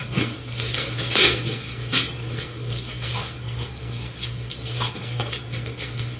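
Cardboard shipping box being handled and worked at with a hand tool: a sharp knock about one and a half seconds in, a smaller one just after, then light scratching and ticking against the cardboard and tape. A low steady hum runs underneath.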